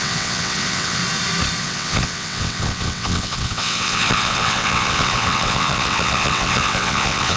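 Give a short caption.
Shop vacuum switched on and running steadily, pulling suction on the tractor's hydraulic fill opening to hold the fluid back during a hydraulic filter change.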